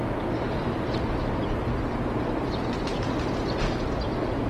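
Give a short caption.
Steady low background hum with the faint rumble of a distant electric freight train approaching.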